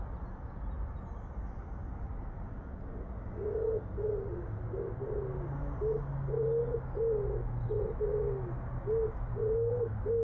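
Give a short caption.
Pigeon cooing.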